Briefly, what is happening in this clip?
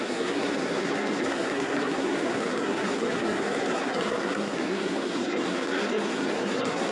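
Shark AV2501AE robot vacuum running steadily as it vacuums spilled protein powder from a carpet.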